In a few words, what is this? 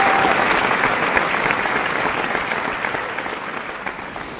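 applause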